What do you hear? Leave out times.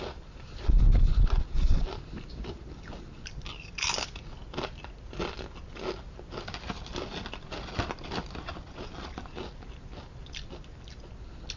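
Lay's potato chips being bitten, crunched and chewed close to the microphone.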